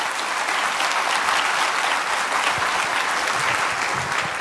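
Audience applauding, a steady patter of many hands clapping that tapers off near the end.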